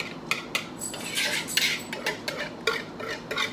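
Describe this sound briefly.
A kitchen utensil scraping and clinking against a bowl and baking dish in quick, irregular strokes, as the last of the green bean casserole mixture is scooped out and spread.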